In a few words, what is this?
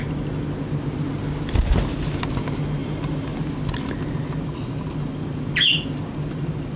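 cockatiel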